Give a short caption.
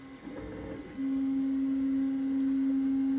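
Creality CR-X 3D printer running a print job, its stepper motors singing pitched tones as the print head moves. In the first part the tones are short and change quickly.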